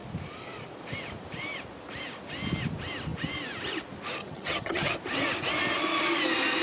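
Cordless drill driving stainless steel screws into a log: several short trigger pulses, each motor whine rising and falling, then a longer steady run about four and a half seconds in as a screw goes in, ending in a few short pulses.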